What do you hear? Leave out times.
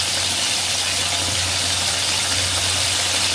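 Coated chicken pieces deep-frying in hot oil in a wok: a steady, dense sizzle, with a low steady hum underneath.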